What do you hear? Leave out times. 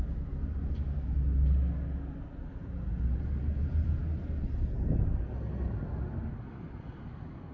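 Road traffic alongside a city pavement.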